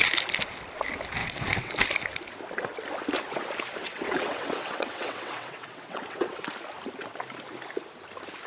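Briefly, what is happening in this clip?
Water splashing and rushing along the side of a moving boat, with several louder splashes.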